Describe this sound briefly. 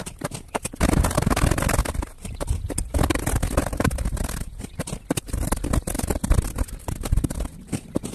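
Chunks of biochar being crushed in a plastic mortar tub by pounding them with a hand tamper: repeated crunching, crackling blows with scraping in between.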